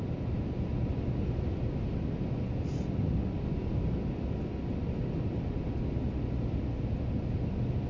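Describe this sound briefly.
Steady road and engine noise inside a moving car's cabin.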